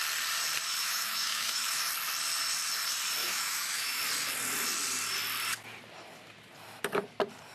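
Milwaukee M12 cordless hedge trimmer running steadily, its blades cutting into a rose bush, which it struggles with. It cuts off about six seconds in, followed by a few short knocks.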